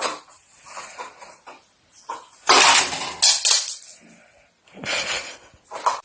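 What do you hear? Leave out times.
Sharp knocks and clatters of small objects hitting wooden furniture.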